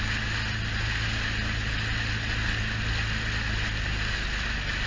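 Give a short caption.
An inflatable tender boat's outboard motor running under way, with spray and water rushing along the hull and wind on the microphone.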